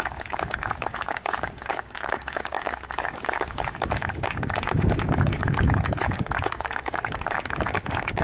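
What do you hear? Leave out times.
Group of footballers applauding.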